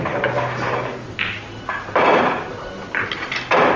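Pool balls knocking together in several sharp clacks, a second or so apart.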